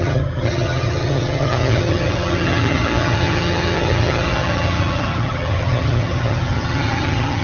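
Lifted off-road pickup's engine working under throttle as it climbs a snowy slope: the revs rise about two seconds in, then it runs steadily, easing off slightly near the end.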